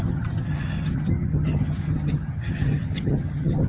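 City street traffic: a low, uneven rumble of passing vehicles, with a few faint, short high chirps.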